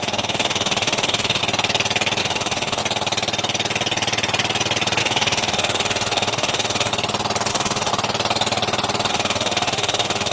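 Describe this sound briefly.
Motor of a small outrigger boat running steadily under way.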